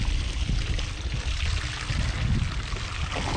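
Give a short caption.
Bilge pump discharge: a steady stream of water pouring out of the boat's hull and splashing into the sea, with a low rumble underneath. The pump is emptying water that leaks into the boat.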